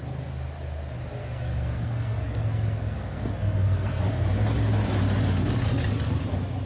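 A motor vehicle's engine running on the street with a steady low hum, growing louder about three and a half to five and a half seconds in as it comes close.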